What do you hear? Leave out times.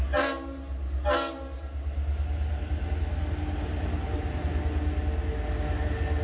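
Freight train of hopper wagons rolling past with a steady low rumble and a faint high wheel squeal.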